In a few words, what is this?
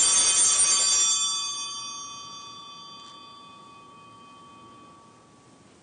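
altar bell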